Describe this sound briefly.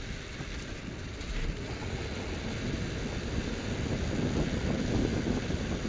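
Wind buffeting the microphone of a hand-held camera on a moving road bike.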